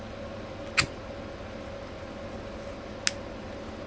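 Two sharp clicks of keys pressed on an HP ProBook 640 G2 laptop keyboard, one about a second in and a lighter one near the end, over a steady low hum.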